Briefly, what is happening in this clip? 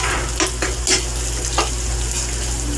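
Metal spoon stirring garlic and tomato paste in a nonstick frying pan, with irregular clicks and scrapes of the spoon against the pan over a faint sizzle.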